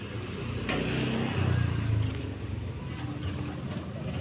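A motor vehicle passing close by on the street. Its engine and road noise swell about a second in, are loudest over the next second or so, then fade.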